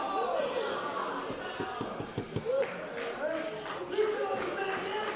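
Open-hand chops smacking bare chests in a pro-wrestling exchange: several sharp hits about one and a half to two and a half seconds in and a louder one a little later. Voices shout and call out throughout, echoing in a hall.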